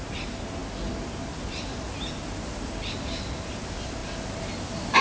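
Yellow-tailed black-cockatoo giving faint, short calls every second or so. A single much louder, short sharp call comes near the end.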